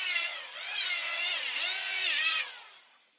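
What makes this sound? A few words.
power tool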